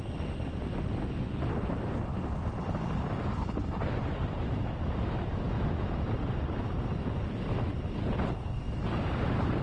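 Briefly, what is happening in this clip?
Steady wind rushing over the microphone mixed with road and engine noise, heard from the open back of a moving pickup-truck taxi.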